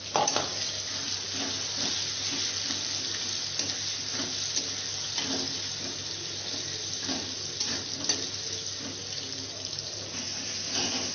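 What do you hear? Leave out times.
Chopped onions sizzling steadily as they fry in hot oil in a kadai, stirred with a metal ladle that scrapes against the pan.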